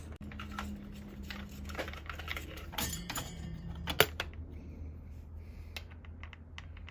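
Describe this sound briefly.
Light clicks and clatter of a Hilti cordless angle grinder being handled while its cutting disc is changed by hand, over a low steady hum.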